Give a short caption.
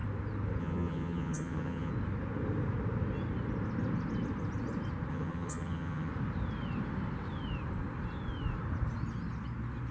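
Small songbirds chirping: short, high chirps and quick down-slurred notes scattered throughout, over steady background noise with a low hum.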